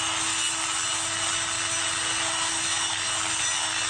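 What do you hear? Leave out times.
A few light metallic knocks.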